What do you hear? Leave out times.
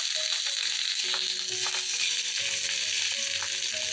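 Floured sawara (Spanish mackerel) fillets laid into hot oil in a frying pan, sizzling loudly at once.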